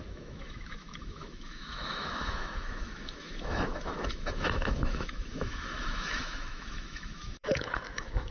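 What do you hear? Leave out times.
Water sloshing and gurgling around a camera moving in and out of the water's surface, muffled while it is under.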